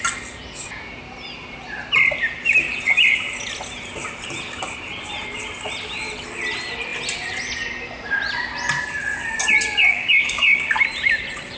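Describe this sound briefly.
Background birds and chickens calling.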